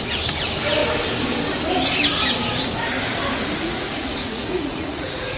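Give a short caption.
Birds chirping: many short, high chirps scattered throughout, over faint background noise.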